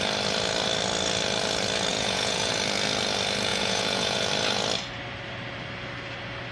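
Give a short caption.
Portable engine-driven track tool worked on the rail, running steadily.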